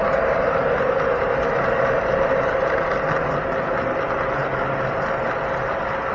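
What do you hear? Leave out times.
O scale model train running along its track, heard from a car in the train: a steady mechanical hum and rumble with a few held tones.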